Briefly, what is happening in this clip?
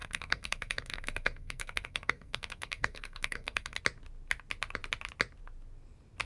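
Fast typing in bursts on a CIY Gas67 mechanical keyboard with lubed AKKO Wine Red switches, PBT keycaps and foam and tempest mods. The keystrokes are soft and creamy with a little pop.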